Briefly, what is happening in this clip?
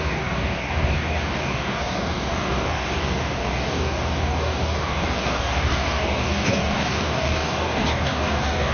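Several diesel tractor engines, the Massey Ferguson 385's 85 hp four-cylinder among them, running steadily under heavy load while pulling a loaded sugarcane trolley, with a deep, pulsing throb.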